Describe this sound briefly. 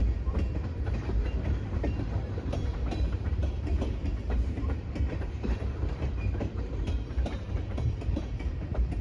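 Freight train of tank cars rolling past at steady speed: a continuous low rumble with rapid clicks as the wheels cross rail joints.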